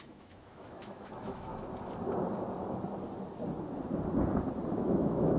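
Rolling thunder: a low rumble that starts about a second in, builds steadily, and is loudest near the end.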